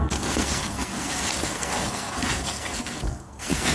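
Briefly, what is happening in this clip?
Rustling and crinkling of a foil-backed reflective window blind, with light taps and clicks as it is pressed into place against a van's rear window.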